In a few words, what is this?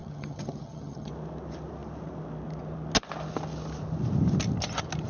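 airsoft rifle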